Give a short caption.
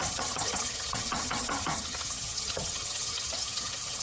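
Chopped onion frying in hot oil in a pot: a steady sizzle.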